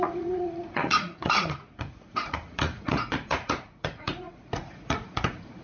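Rapid light clicks and clinks of hard objects in a kitchen, several a second and uneven, starting about a second in. A short hummed note comes just before them.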